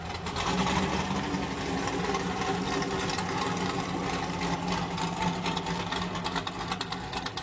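Chevrolet Camaro's engine idling steadily, cutting in abruptly at the start.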